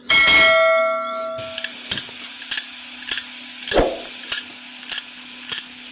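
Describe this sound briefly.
A hard disk drive running with its cover off, platter spinning.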